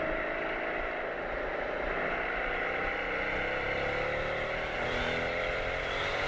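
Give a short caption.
Mercedes-Benz SL65 AMG twin-turbo V12 pulling under acceleration, heard from inside the cabin over steady road noise.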